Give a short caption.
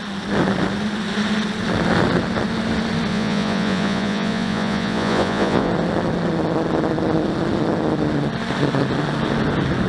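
Blade 350 QX quadcopter's brushless motors and propellers buzzing steadily, heard from the onboard camera riding on the aircraft.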